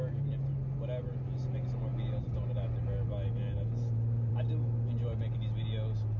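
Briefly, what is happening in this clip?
A car engine of about 600 to 700 horsepower, driven through a T-56 six-speed manual, heard from inside the cabin.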